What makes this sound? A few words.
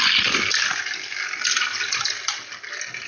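swirling water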